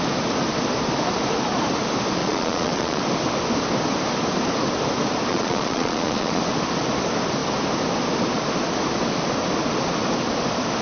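Steady, unbroken rush of water pouring over rocks at a waterfall.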